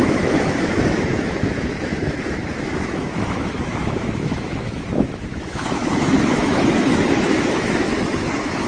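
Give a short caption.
Small sea waves breaking and washing up a sandy beach.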